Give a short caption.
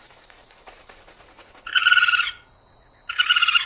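Kakapo calling.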